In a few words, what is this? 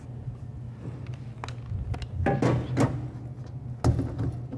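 cordless drill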